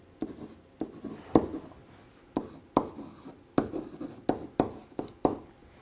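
Marker writing on a whiteboard: a run of short, uneven strokes and taps as letters are written.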